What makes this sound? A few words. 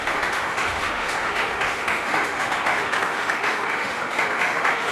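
audience applause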